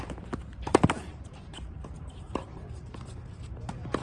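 Tennis balls struck by rackets in a rally: several sharp pops, the loudest pair about a second in, with faint footsteps on the hard court.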